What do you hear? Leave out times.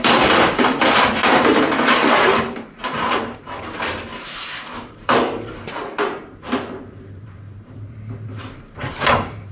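Sheet-metal panels for an HVAC duct plenum clanking and rattling on a manual sheet-metal bending brake as they are slid in, clamped and bent, in several separate bursts of metal clatter.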